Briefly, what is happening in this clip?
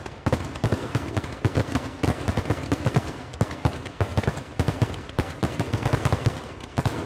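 Daytime Maltese fireworks battery.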